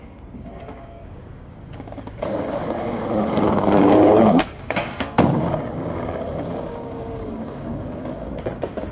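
Skateboard grinding loudly along a concrete ledge for about two seconds, then stopping abruptly, followed by two sharp clacks of the board hitting the ground about a second later. The wheels then roll more quietly over the paving tiles.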